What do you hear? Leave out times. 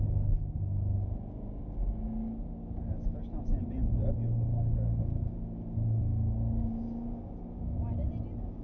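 Corvette Stingray's LT1 V8 heard from inside the cabin, its revs climbing and dropping again and again as it pulls through the gears.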